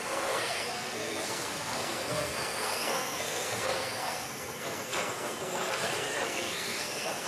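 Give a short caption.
Electric RC touring cars racing: several small motors whine at high pitch, rising and falling over and over as the cars accelerate and brake around the track. A few sharp knocks stand out.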